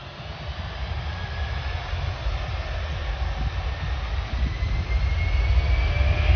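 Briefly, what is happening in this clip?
Boeing C-17 Globemaster III's Pratt & Whitney F117-PW-100 turbofan jet engines running, growing steadily louder.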